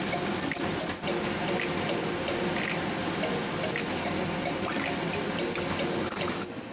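Water and then laban (a thin yogurt drink) poured in a steady trickling stream into a stainless steel pot, splashing onto the labneh already in it.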